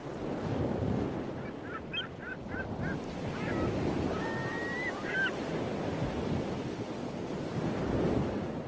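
Waves washing on a shore, swelling and easing, with a quick run of about five short chirps about two seconds in and a brief whistle and more chirps near the middle.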